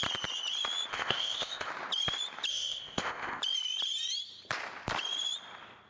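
Compact 300-shot whistling rocket battery firing in rapid succession: overlapping shrill, wavering whistles with many sharp cracks. The shots thin out and stop near the end, with one last crack just before the finish.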